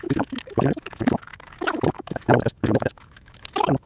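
Plastic toy truck parts being handled and fitted together on a table: a run of short, irregular clatters, scrapes and squeaks, several a second.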